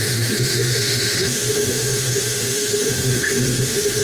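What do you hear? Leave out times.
FLSun V400 delta 3D printer running a print: a steady hiss and hum from its cooling fans, with short high whirring chirps now and then from its stepper motors as the printhead moves.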